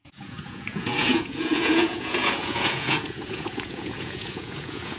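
Water at a rolling boil bubbling in a large aluminium pot of chicken masala, the stage at which it is ready for the soaked rice.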